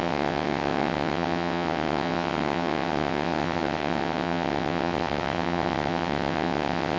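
Steady rushing of whitewater river rapids.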